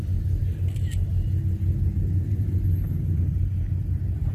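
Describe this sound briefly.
Car engine idling: a steady low rumble.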